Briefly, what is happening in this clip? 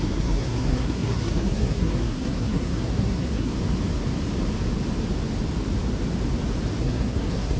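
Steady rush of water pouring through a small river's spillway, an even roar with no rhythm.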